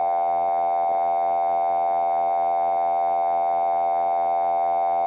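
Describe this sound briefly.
Broadcast test-card line-up tone: one steady held pitch with a slightly buzzy edge, starting abruptly. It signals that the station has gone off air and programming is interrupted.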